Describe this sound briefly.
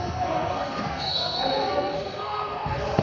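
A basketball bouncing on a hardwood gym floor during a game, with voices of players and spectators echoing in a large hall.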